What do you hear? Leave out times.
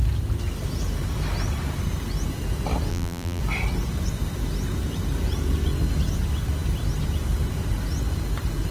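Wind buffeting the microphone at the water's edge, a steady low rumble.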